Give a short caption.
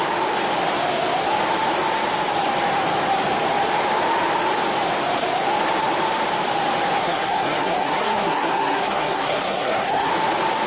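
Heavy rain pouring down in a steady downpour.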